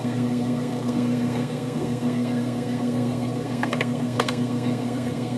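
Light clicks and scrapes of a hand tool working the rubber sole of a sneaker on a cobbler's iron last, with a small cluster of sharper clicks about three and a half to four and a half seconds in, over a steady machine hum.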